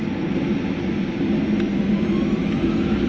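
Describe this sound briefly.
Boeing 737-800 CFM56-7B turbofan engines spooling up for takeoff, heard inside the cabin over the wing.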